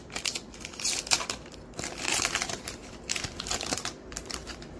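Foil Pokémon Team Up booster pack wrapper crinkling in irregular bursts as it is opened by hand. It quietens near the end.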